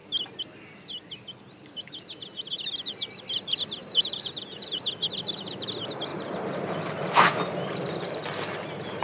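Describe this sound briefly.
Outdoor garden ambience: birds chirping over a faint, steady high insect hum.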